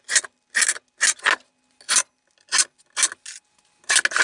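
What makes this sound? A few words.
cordless drill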